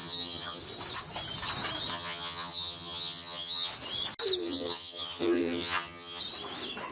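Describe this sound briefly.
Several caged fancy pigeons cooing in repeated low phrases that come in bouts, over a constant high twittering of small birds chirping.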